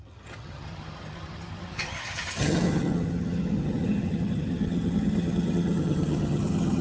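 Whipple-supercharged Ford SVT Lightning V8 being started: after a low hum, a brief crank about one and a half seconds in, the engine catches just under two and a half seconds in and settles into a loud, steady idle.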